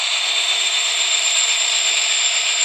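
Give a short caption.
Model diesel locomotive (MTH SD70M-2) running along the track: a steady mechanical whirring of its motor, gearing and wheels on the rails, with a thin high whine.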